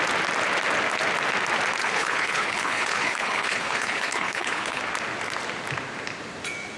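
Large arena audience applauding, many separate hand claps, dying away gradually until only a low background hum of the hall is left.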